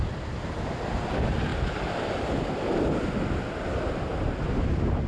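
Ocean surf washing and churning against a rock ledge, with wind buffeting the microphone as a low rumble.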